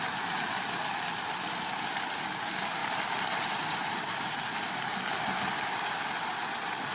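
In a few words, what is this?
pigeon wings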